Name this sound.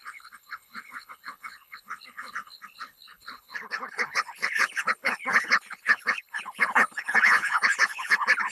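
duck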